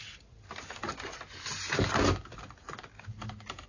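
Sheets of patterned card-weight paper being handled and laid on a wooden tabletop: a run of light taps and rustles, loudest about two seconds in.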